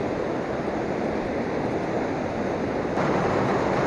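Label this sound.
stream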